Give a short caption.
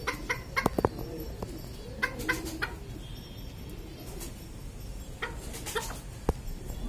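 A small flock of Chabo (Japanese bantam) chickens clucking: runs of quick, short clucks separated by brief pauses.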